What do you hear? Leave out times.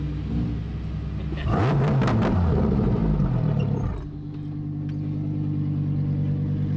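Lamborghini supercar engine idling with a steady low drone.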